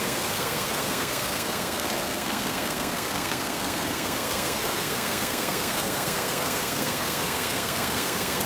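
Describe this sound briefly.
Whitewater rapids rushing over boulders and rock ledges: a steady, unbroken rush of water.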